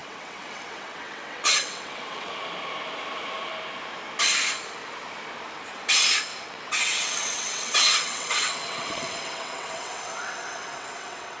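Regional electric multiple unit rolling slowly along the platform, its wheels squealing in about five short, shrill bursts over the steady running noise of the train, which fades towards the end.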